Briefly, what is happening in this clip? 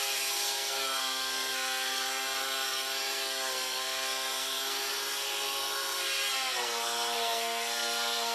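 DeWalt benchtop thickness planer running, its motor whine and cutterhead noise steady while the boards are fed through.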